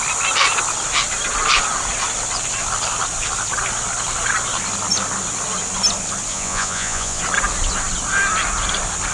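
Magpie geese and other waterbirds giving scattered short calls and honks, over a faint steady high hiss.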